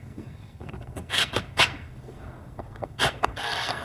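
Cordless drill driving screws through a wooden 2x4 French cleat into a panel frame. A few short bursts come about a second in, then a steadier run with a high whine near the end.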